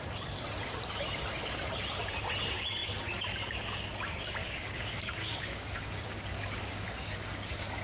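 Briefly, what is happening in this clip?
Water trickling steadily, with birds chirping now and then over it and a steady low hum underneath.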